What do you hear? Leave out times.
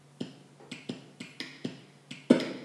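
Sonification of German tweet data played over room loudspeakers.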